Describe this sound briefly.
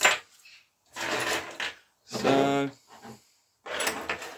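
Small metal bike parts clicking and rattling as they are handled and set down on a wooden workbench.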